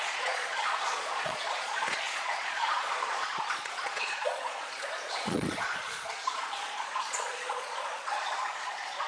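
Water trickling and dripping in a limestone cave: a steady wash with scattered small drip ticks, and one low thump a little past halfway.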